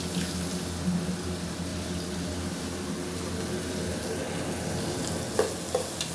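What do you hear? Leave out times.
Tomatoes and spices for rasam steadily sizzling as they cook in a pot on a gas stove.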